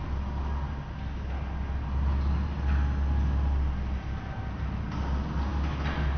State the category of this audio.
Sound effects > Other